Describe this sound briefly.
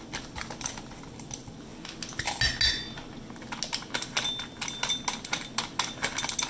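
Metal measuring spoon clinking and scraping against a ceramic ramekin as chocolate chips are scooped from a bag and tipped in.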